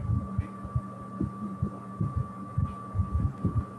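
Soft, irregular low thumps, several a second, picked up by the microphone. Under them runs a steady faint high whine and hum from the recording setup.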